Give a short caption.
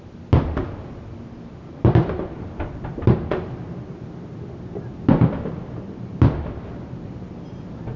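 Aerial firework shells bursting: about six sharp booms at irregular intervals, each trailing off in a short rumble, with a few smaller pops between them.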